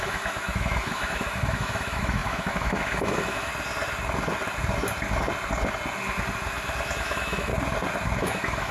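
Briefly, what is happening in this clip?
Electric hand mixer running steadily as its beaters churn thick cake batter in a glass bowl.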